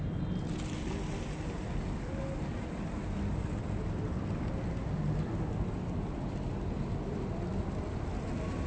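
Steady low rumble of road traffic as cars drive past, mixed with wind on the microphone.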